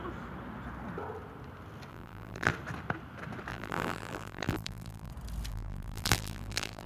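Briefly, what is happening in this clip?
A 26-inch mountain bike hopping and landing on asphalt over and over, with sharp knocks and rattles as the tyres hit the ground and the frame and chain clatter.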